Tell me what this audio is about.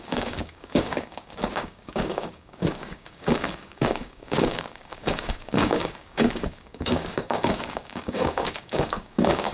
Sound effects > Human sounds and actions
Warlking on dry bark crunch (woody gravel) XY 3
Subject : Hand held recording of me walking on some tree bark and dusty ground in a barn where we keep the wood. Date YMD : 2025 04 22 Location : Gergueil Indoor, inside a barn where we keep the wood. Hardware : Tascam FR-AV2 Rode NT5 XY mode. Weather : Processing : Trimmed and Normalized in Audacity.
Tascam, NT5, step, bark, woody-gravel, wood, Walking, indoors, foot, FR-AV2, Rode, barn, foot-steps, footsteps, XY, woody, walk